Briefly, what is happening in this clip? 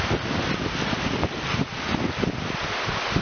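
Wind blowing hard across the microphone with a low, buffeting rumble, over small waves washing against the shore.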